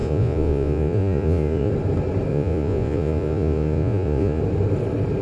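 Steady low mechanical hum with a couple of faint taps.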